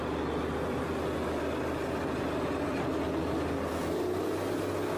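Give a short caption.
A vehicle engine running steadily: an even, low drone with no revving or change.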